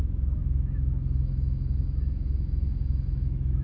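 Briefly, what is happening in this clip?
Canada geese with their goslings giving short, scattered calls over a steady low hum.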